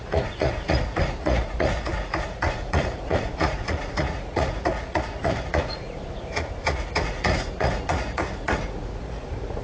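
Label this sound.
hammer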